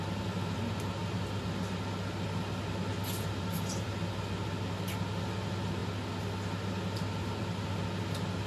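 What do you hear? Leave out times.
Steady low machine hum from an appliance or fan running without change, with a few faint clicks over it.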